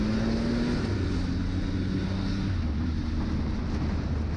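Motorcycle engine running while riding, with wind rushing over the camera's microphone; the engine note rises for about the first second, then holds steady. The sound cuts off abruptly near the end.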